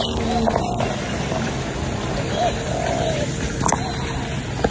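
Handling noise from a phone held by a monkey: fur rubbing over the microphone and a few sharp knocks and taps, the loudest about four seconds in. A faint high falling chirp sounds right at the start, and a soft short call about two and a half seconds in.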